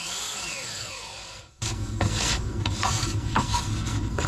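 A whine that rises briefly and then falls steadily in pitch, stopping after about a second and a half. Then rasping, rubbing strokes, irregular and a few to the second, over a low steady hum.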